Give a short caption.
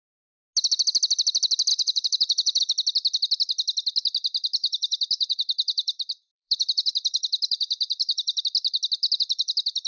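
Crested jay (cililin) calling a fast, high-pitched rattling trill in two long runs.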